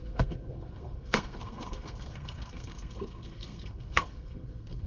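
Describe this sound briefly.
Water sloshing and splashing.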